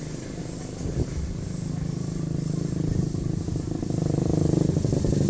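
A truck engine running as it drives off, then a motorcycle engine approaching, growing steadily louder over the last two seconds.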